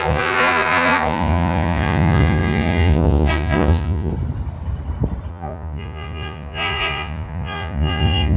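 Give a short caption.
Trucks' air horns sounding as heavy lorries drive past.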